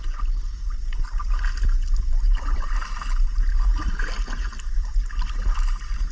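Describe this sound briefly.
Kayak paddle strokes: the blade dipping and water trickling and dripping off it, over a steady low rumble.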